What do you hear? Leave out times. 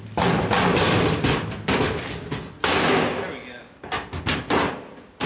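Sheet-steel gun safe being forced open with a sledgehammer and a pry bar: many loud metal bangs and clanks, with longer stretches of scraping and squealing metal as the door is levered.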